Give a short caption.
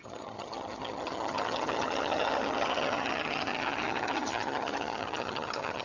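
Small motor of the wooden toy fire truck whirring steadily, its pitch gliding up and down as it speeds up and slows down.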